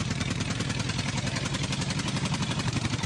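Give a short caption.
An engine starting and running.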